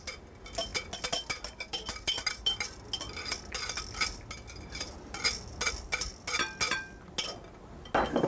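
Quick clinks and scrapes of a utensil against a small glass mixing bowl as the beaten egg and butter are scraped out of it, with a brief glassy ring about six and a half seconds in and a louder knock near the end.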